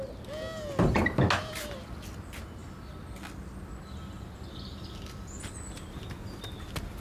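A door creaking open, its hinge giving short rising-and-falling squeaks, then two or three loud knocks about half a second in as it swings open; a few faint clicks follow.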